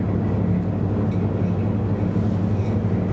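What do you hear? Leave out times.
Steady low mechanical hum of running commercial kitchen equipment such as extraction fans. A few faint light clicks of metal tweezers touching the plate come through it.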